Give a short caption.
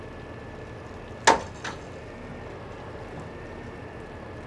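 Steady mechanical drone of a cable winch recovery hauling a half-sunk box truck up a concrete boat ramp, with a few sharp knocks.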